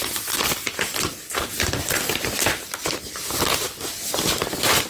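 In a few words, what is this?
plastic packaging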